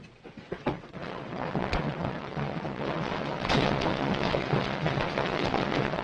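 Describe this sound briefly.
Boot footsteps knocking on wooden floorboards.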